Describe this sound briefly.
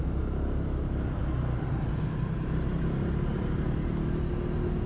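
Honda SH150i scooter's single-cylinder four-stroke engine running steadily while riding, with a constant low rumble of engine and road.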